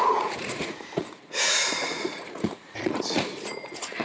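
Handbags and small items being rummaged through by hand in a storage bin: scattered clicks and knocks, with a longer rustle about one and a half seconds in.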